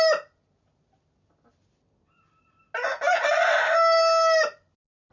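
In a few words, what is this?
rooster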